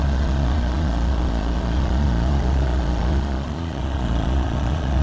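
Small motorboat's engine running steadily at speed, a low drone with a short dip in level about four seconds in.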